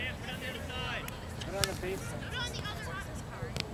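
Voices of spectators and players talking at a distance, too faint to make out words, with a few faint clicks.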